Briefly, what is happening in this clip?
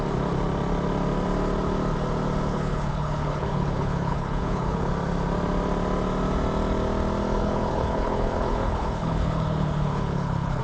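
Single-cylinder engine of a KTM RC 200 sport motorcycle running under way, its pitch rising and falling with the throttle.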